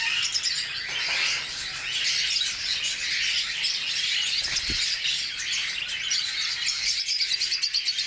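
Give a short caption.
A flock of caged lovebirds chattering and squawking nonstop, a dense high-pitched chorus of chirps.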